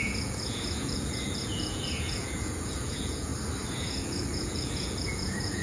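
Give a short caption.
Crickets and other insects chirping in a steady, pulsing trill over a steady high drone, with short bird calls a few times.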